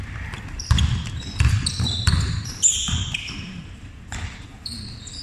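A basketball bouncing on a wooden court floor, about four thumps between one and three seconds in, with short high squeaks of players' shoes on the floor.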